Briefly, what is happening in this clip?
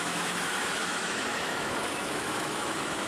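Road traffic at a level crossing.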